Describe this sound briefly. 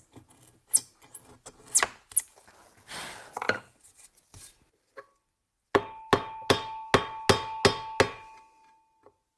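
Metal pick and screwdriver scraping and clicking against the metal dust cover of a driveshaft centre-bearing joint.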